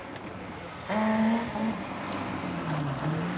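BMW 325i rally car's straight-six engine coming in about half a second in and growing louder as it approaches, its pitch dipping and rising several times.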